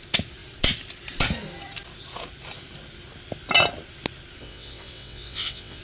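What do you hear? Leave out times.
Scattered sharp knocks and short scrapes of a fish being cut and cleaned against a large iron blade on a wooden chopping board.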